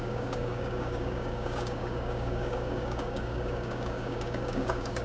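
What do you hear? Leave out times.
Cockatiels bathing in shallow water dishes: soft splashing and feather fluttering, with a few brief louder splashes, over a steady low hum.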